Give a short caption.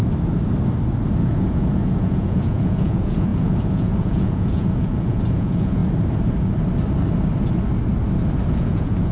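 Airbus A330-200's Pratt & Whitney PW4000 engines heard through the cabin window while taxiing: a steady low rumble.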